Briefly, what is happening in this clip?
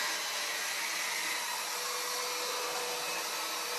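Robot-held drum sander running steadily, its abrasive roller polishing a curved wood-veneer panel: a continuous whirring hiss with a high whine.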